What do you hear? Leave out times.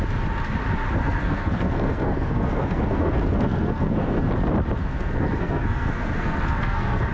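Heavy, steady wind buffeting on the microphone, with a thin whine held at one pitch above it.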